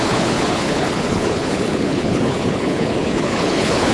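Steady, even rushing noise with no distinct events or tones, at a constant level throughout.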